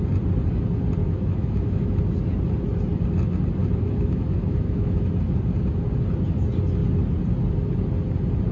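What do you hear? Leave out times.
Steady cabin noise inside an Airbus A320-214 in flight: a low rumble of airflow and its CFM56-5B engines, with faint steady hums over it.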